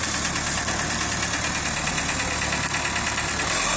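Claas Dominator 56 combine harvester running, a steady diesel engine din with a fine even mechanical rhythm as it stands unloading grain through its auger into a truck. Near the end the sound jumps suddenly louder and harsher, with a rising tone.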